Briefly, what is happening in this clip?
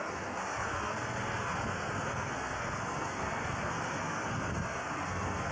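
Heavy rain falling on a flooded street, with floodwater rushing over the road: a steady rush of running water and downpour.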